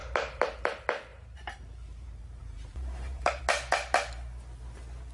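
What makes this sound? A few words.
knocking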